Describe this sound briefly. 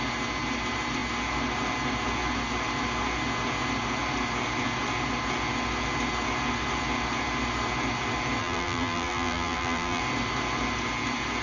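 Electric stand mixer running steadily with a steady whine, beating cake batter in its stainless steel bowl.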